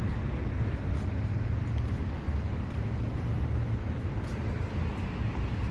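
Steady outdoor background noise, mostly a low rumble, with no distinct event standing out.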